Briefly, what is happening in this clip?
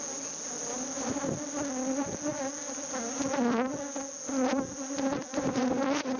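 Honeybees buzzing in a dense, steady hum around a frame lifted from an opened hive, with single bees flying close past, their pitch rising and falling. Frequent short clicks and knocks run through it.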